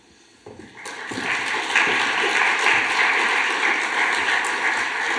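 Audience applauding, starting about a second in, building quickly and then holding steady.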